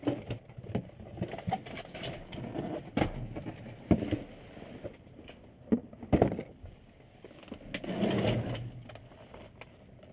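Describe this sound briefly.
Rummaging through a dumpster: cardboard boxes and discarded items being handled and shifted, with irregular knocks, scrapes and rustling, and a few sharp knocks.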